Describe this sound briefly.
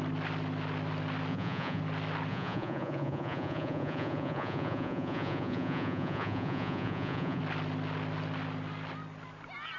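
Boat engine running steadily under way as a seine net pays out over the stern.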